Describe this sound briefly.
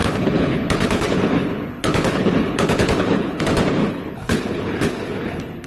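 Assault-rifle fire in a street battle.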